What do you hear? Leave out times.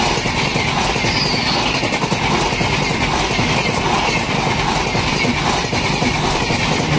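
Indian Railways express train.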